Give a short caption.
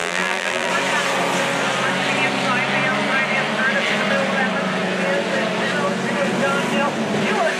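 A pack of four-cylinder sport compact race cars running together around a dirt oval, their engines revving up and down through the corners in a steady din.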